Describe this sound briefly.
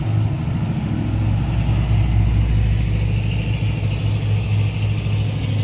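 Heavy diesel truck engines labouring up a steep grade, a steady deep drone.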